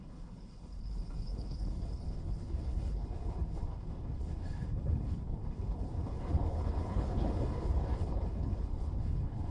Sint-Jans-Molenbeek, Belgium - Tram manoeuvres at the tram station
This is the sound of a tram being slowly driven out of the tram station, then re-oriented and driven back in along a different set of tracks, to a different bay. This is a beautiful street to hear many sounds of the trams - not only their movement in and out of the station, but also the sounds of cars passing over the tracks that the trams use, creating rhythmic patterns. Recorded with onboard EDIROL R09 microphones, with a little bit of space before the tram approaches, to get a sense of the ambience of the space.